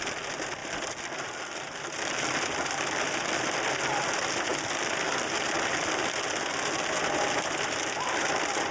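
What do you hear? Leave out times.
Rain hitting a moving car's windshield and roof, heard from inside the car.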